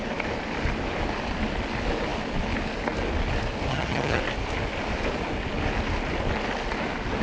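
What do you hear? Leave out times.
Steady rush of wind on the microphone over the running of an off-road trail motorcycle, with a couple of short sharp knocks.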